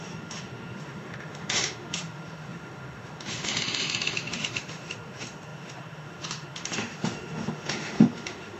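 Handling of a cardboard shipping box and its plastic wrapping: scattered faint rustles and clicks, a longer crinkling rustle about three and a half seconds in, and one dull thump near the end.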